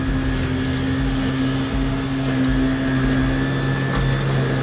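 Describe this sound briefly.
Battery-powered electric push lawn mower running steadily while cutting grass, a low motor-and-blade hum that grows louder as the mower comes closer.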